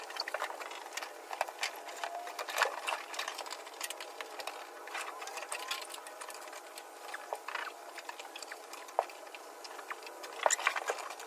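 Irregular rustling, scraping and sharp knocks as a stiff old firewall insulation blanket of felt and rubber is handled and pressed into place against a car's bare metal firewall. There are louder clusters of knocks about two and a half seconds in and again near the end.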